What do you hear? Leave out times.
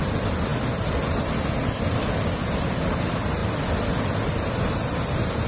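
Fast-flowing water rushing with great force, a loud, steady rush with no let-up.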